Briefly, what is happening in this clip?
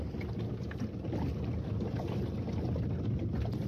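Yamaha 15 hp outboard motor running steadily, pushing a small fishing boat along while trolling.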